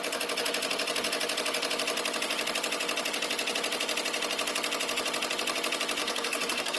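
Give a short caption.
Ricoma multi-needle embroidery machine stitching lettering at speed: a rapid, even clatter of the needle bar and hoop drive that holds steady.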